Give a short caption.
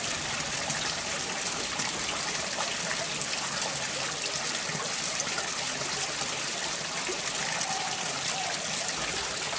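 Steady rush of running water, an even hiss with no break or change.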